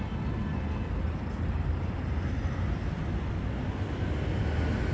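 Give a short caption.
Steady city road traffic.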